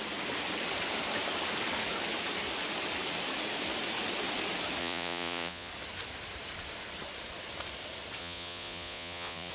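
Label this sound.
stream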